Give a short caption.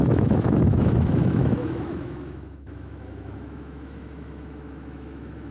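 Engine-like running sound from a handmade mini MF 385 tractor model.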